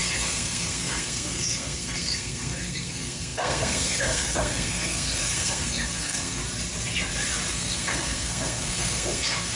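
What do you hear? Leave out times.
European starling singing: a string of clicks and short high whistles over a faint hiss.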